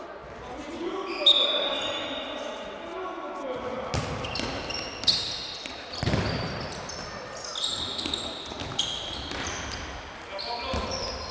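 Futsal game in a sports hall: players' shoes squeaking on the court floor, with a few sharp ball kicks and bounces in the middle, all echoing in the hall.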